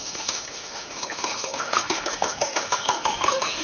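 Raw eggs being beaten with a utensil in a stainless steel bowl: quick, repeated clinks of the utensil against the metal bowl, mixed with the slosh of the eggs.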